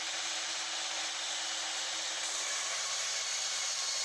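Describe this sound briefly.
Sawmill band saw ripping a long wooden plank lengthwise as it is fed past the blade: a loud, steady sawing noise.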